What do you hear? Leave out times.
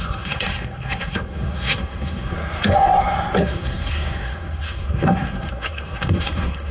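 Scattered metal clicks and knocks as a new CV axle's splined outer shaft is worked into the steering knuckle and wheel hub.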